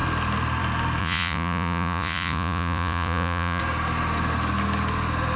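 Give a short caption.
Boat engine running steadily.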